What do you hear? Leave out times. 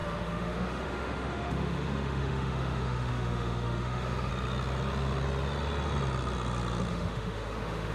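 Kubota tractor diesel engine running steadily under load, pulling a rotary tiller through mud.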